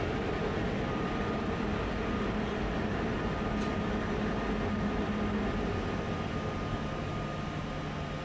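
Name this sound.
train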